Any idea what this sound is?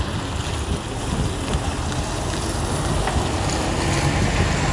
Soundscapes > Urban
Bus leaving bus stop
Bus leaving the bus stop: Bus starting, Engine rolling faster, Traffic background sounds. Recorded with Samsung galaxy A33 phone recorder. The sound is not processed: recorder on afternoon winter in Tampere, Finland.